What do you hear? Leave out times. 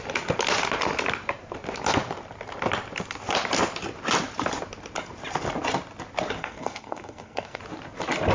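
Action camera packaging being opened and handled: a cardboard box sliding and its flaps opening, and a clear plastic accessory bag crinkling, in irregular rustles and sharp crackles.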